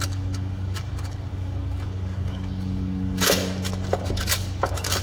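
Ford C-Max lithium battery cells with plastic spacers being set down and pushed together on a wooden board: one sharp clack about three seconds in, then a few lighter clicks, over a steady low hum.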